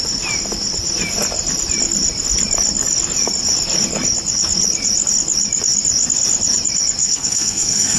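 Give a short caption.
Night insect chorus of crickets.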